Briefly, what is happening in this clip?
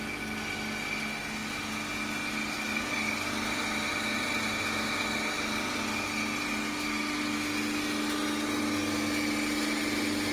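Transformer oil filtration machine running.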